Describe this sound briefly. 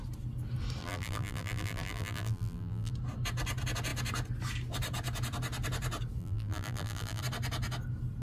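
A large coin scratching the coating off a scratch-off lottery ticket in rapid strokes, with a few short pauses, over a steady low hum.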